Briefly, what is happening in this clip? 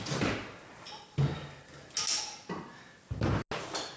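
Metal clanks and knocks from a universal weight machine, its weight stack plates and cable frame, worked from a rowing slide: several sharp irregular knocks.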